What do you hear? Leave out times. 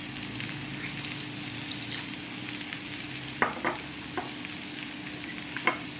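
Brussels sprouts sizzling in hot oil in a frying pan while being stirred with a spatula.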